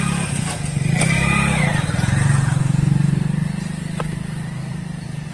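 An engine running steadily with a low, even hum, fading away after about four seconds.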